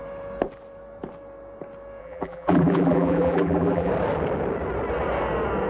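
Soft regular ticks over a steady hum. About two seconds in, a sudden loud rumbling blast cuts in and goes on as a sustained roar with wavering tones through it.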